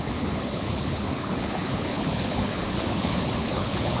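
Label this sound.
river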